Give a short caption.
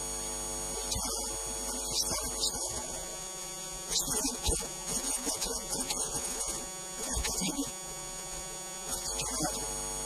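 Steady electrical mains hum with a thin high whine over it, broken now and then by a few short, faint clicks.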